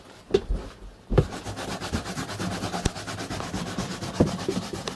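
Carrot being grated on a hand grater: fast, even rasping strokes, about eight a second, starting a little under one and a half seconds in after a couple of thumps.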